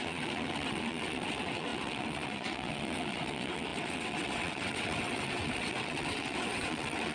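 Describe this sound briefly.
Solar-powered thresher cum winnower running steadily: an even mechanical noise from its motor and blower fan, with no strokes or changes.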